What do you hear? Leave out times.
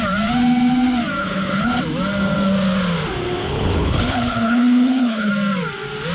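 FPV freestyle quadcopter's brushless motors and propellers whining as heard from the drone itself, the pitch swooping up and down several times with the throttle, over a steady rush of air.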